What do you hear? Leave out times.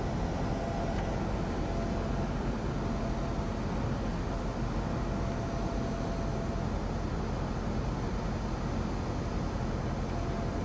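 Cessna 172's piston engine and propeller droning steadily, heard from inside the cabin on final approach to land.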